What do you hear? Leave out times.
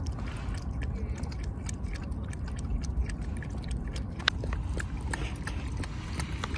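A cat lapping milk from a plastic tub.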